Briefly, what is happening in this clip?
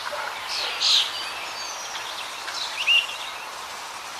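Outdoor nature ambience: birds chirping now and then over a steady hiss.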